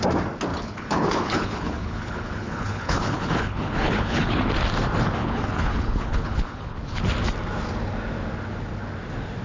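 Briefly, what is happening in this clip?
Scrap sheet-metal appliances and panels being dragged across a steel pickup bed and tossed out: repeated metal clanks, bangs and scrapes at irregular intervals, over a steady low engine rumble.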